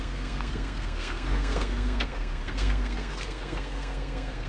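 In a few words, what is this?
jeep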